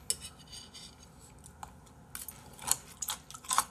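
Crunchy chewing of raw spoon worm (gaebul) close to the microphone: a scattering of short, crisp crunches, heard as "오도독" (crunch-crunch), mixed with chopsticks clicking against the dish.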